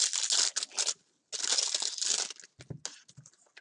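Foil baseball card pack wrapper crinkling and crackling in the hands, in two bursts of about a second each with a short pause between, then a few small rustles.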